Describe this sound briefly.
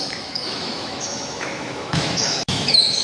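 Sneakers squeaking on a wooden basketball court and the ball bouncing, with players' voices echoing in a large gym.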